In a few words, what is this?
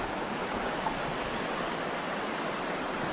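river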